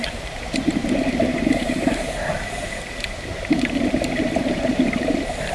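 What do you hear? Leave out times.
Underwater sound of a scuba diver breathing.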